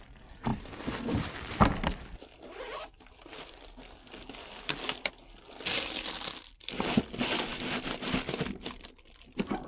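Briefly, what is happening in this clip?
Rummaging through a mesh bag with plastic wrapping and a plastic bottle inside: rustling and crinkling plastic in irregular bursts, with a few sharp clicks.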